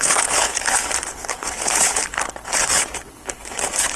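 Grey plastic poly mailer bag crinkling and rustling in a run of irregular crackles as hands grip and pull at it to get it open.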